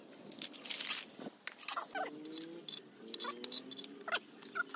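Metal clinks and clanks of tools and engine parts being handled, with the loudest clank about a second in. A low steady hum joins about two seconds in.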